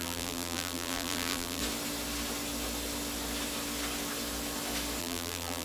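Steady background hum: one constant low tone over a low rumble and hiss, with a few faint soft scratches between a half and one and a half seconds in.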